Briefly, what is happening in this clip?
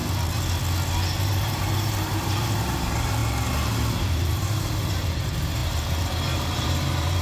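Monster truck's supercharged V8 engine running loud and steady.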